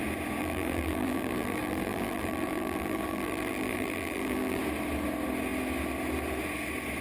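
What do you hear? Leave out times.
Christen Eagle aerobatic biplane's piston engine and propeller running at power in flight, with rushing airflow over the tail-mounted microphone; the sound is steady, swelling and easing a little as the plane manoeuvres.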